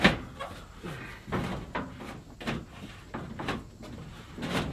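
A trim piece being worked by hand down into a J-channel: a string of irregular knocks and taps, the sharpest just after the start.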